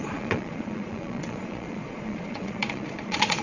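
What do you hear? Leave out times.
Hard plastic parts of a 1:200 scale Airbus A380 model clicking and tapping against each other as the wing is pushed into its slot in the fuselage.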